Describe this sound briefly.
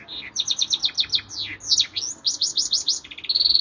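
Goldfinch × canary mule singing: five or six loud phrases of fast trills and rolls with short rising and falling notes, some of them canary-like, separated by brief pauses.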